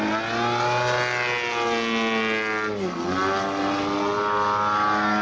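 Hangar 9 Extra 300 model aircraft's DA 120cc twin-cylinder two-stroke petrol engine and propeller at high power. Its pitch rises over the first two seconds, dips sharply about three seconds in, then runs steady.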